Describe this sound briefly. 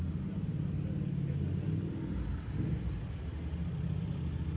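City street traffic.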